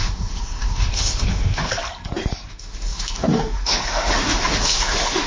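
Water splashing and sloshing in an inflatable paddling pool as a child swims through it and surfaces, the splashing growing louder from about four seconds in.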